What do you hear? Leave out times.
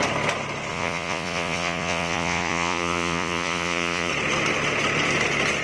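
Tractor diesel engine running under load, driving a tractor-mounted chain trencher whose cutting chain churns through soil as it digs a trench. The sound is steady and continuous throughout.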